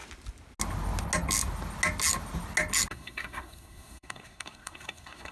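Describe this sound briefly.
Rustling and clattering of engine parts being handled, including a removed wire harness with its plastic connectors, with scattered sharp clicks.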